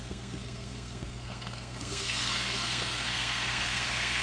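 Broth poured from a ladle into a hot, oiled frying pan of browned meatballs. A loud sizzle of flashing steam starts about one and a half seconds in and goes on steadily as the liquid steams the meatballs.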